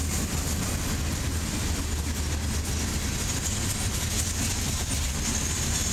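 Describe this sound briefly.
Freight cars of a passing train rolling by: tank cars, flatcars and covered hoppers, their steel wheels making a steady rumble on the rails.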